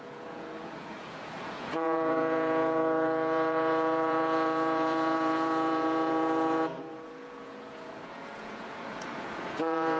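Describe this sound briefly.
The whistle of the cruise ship Pacific Venus sounds long departure blasts.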